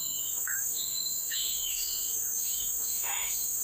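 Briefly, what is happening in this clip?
Steady high-pitched drone of insects.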